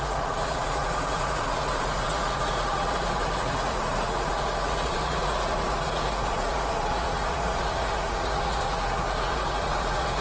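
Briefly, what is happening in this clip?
Kubota DC-105X combine harvester's diesel engine running steadily at idle.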